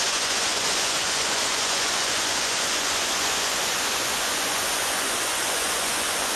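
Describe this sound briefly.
Waterfall.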